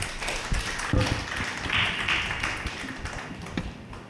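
Handling noise at a wooden pulpit as a tablet is set down and hands are placed on it: scattered taps and knocks, one loud thump about a second in, and a short rustle about two seconds in.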